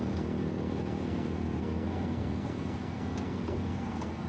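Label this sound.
excavator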